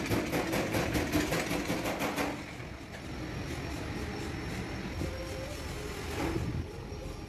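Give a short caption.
Compressed-air paint spray gun hissing over a steady, engine-like machine drone.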